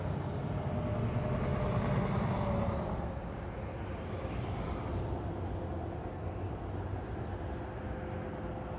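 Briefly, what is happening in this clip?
Interstate highway traffic: a steady rush of cars and trucks passing.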